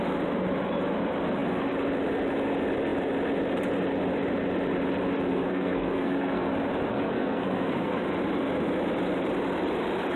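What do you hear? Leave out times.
Riding lawnmower engine running steadily and loudly.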